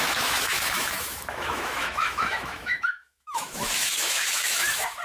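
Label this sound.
water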